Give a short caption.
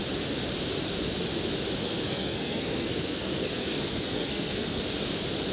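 Steady rush of water spilling over a low concrete weir in a creek, an even, unchanging noise with no distinct events.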